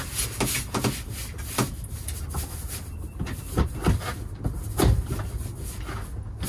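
Pop-up camper's bunk-end canvas and its hooks and frame being handled while the bed end is hooked out: a series of light knocks and clicks, with a sharper knock a little past halfway and another near the end.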